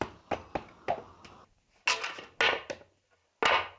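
Wooden board knocking against a concrete floor: four light knocks in the first second, then a short scuff and heavier knocks, the loudest about three and a half seconds in.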